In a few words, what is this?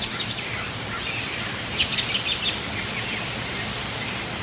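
animal chirps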